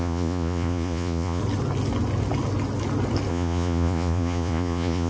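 Water at a rolling boil in a large stainless-steel brew kettle heated by a 6 kW electric element: a steady bubbling churn.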